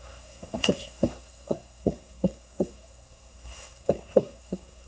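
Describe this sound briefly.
Whiteboard marker tapping and stroking on a whiteboard as small numbers are written.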